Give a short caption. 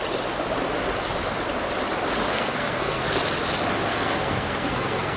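River current running steadily past, with some wind buffeting the microphone.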